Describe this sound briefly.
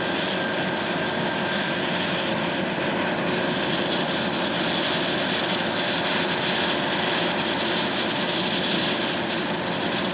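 Airbus AS365 N3 Dauphin 2 helicopter running steadily on the ground, its twin Arriel turbines whining and the main rotor and Fenestron ducted tail rotor turning, with a high rushing hiss that swells and fades slowly.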